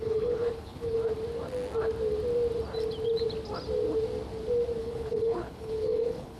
Садовая ул., корпус, Совхоза Сафоновский, Московская обл., Россия - swamp pond
You can hear birds singing, frogs croaking and the sounds of other living creatures in the swamp pond.
Центральный федеральный округ, Россия, 30 May 2020